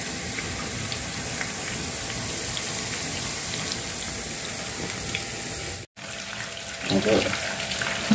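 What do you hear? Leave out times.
Chicken pieces deep-frying in hot oil in a pan: a steady bubbling sizzle.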